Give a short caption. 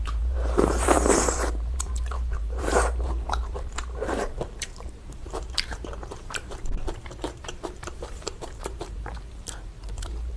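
Close-miked eating: a metal spoon and chopsticks scraping and clicking on a ceramic plate, with chewing and mouth sounds of chewy rice cakes and glass noodles in sauce.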